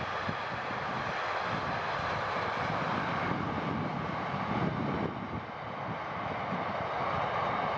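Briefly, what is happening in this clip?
Freight train of container flat wagons rolling past: steady rolling noise of steel wheels on rails.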